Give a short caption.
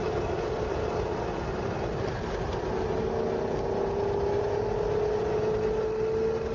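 1996 Acura NSX's mid-mounted 3.0-litre V6, heard from inside the cabin on a track lap, running under throttle.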